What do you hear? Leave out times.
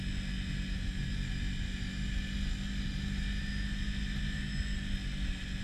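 Can-Am Outlander 650 ATV on Apache 360 tracks, its V-twin engine running steadily at cruising speed through snow, with a steady high whine over the engine.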